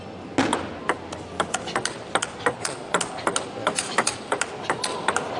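Table tennis rally: the celluloid-type plastic ball clicking sharply off the rubber-faced bats and bouncing on the table in quick alternation, about four hits a second, starting about half a second in.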